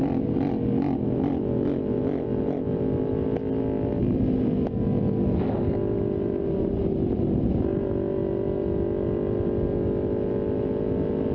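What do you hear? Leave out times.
Kawasaki Ninja 250R's parallel-twin engine running loud through a K&N filter and a DanMoto XG-1 exhaust that is basically straight piped, riding at road speed.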